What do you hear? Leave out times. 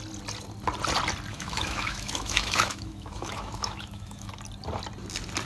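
Water splashing and dripping in irregular bursts as chopped greens are rinsed in a plastic colander over a basin of water.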